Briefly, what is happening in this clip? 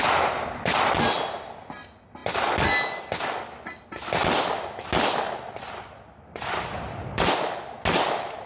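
Beretta 92 Inox 9mm pistol firing dozens of shots at a fast pace, in quick pairs and short strings with brief pauses between. Each shot rings briefly after the crack.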